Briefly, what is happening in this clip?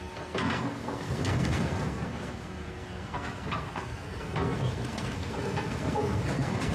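John Deere 210G excavator's diesel engine running while its bucket and thumb tear into a building, with repeated irregular crashes and cracking of timber and brick debris breaking and falling.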